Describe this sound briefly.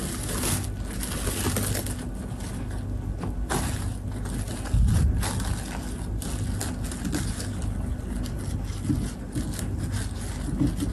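Plastic cling film crinkling and crackling as it is handled and pressed by hand onto the surface of chocolate ganache in a metal bowl, in faint, irregular rustles.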